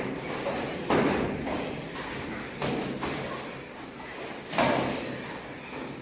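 Kickboxing sparring: four separate thuds of kicks and punches landing on gloves, shin guards and body, echoing in a large room. The loudest thud comes near the end.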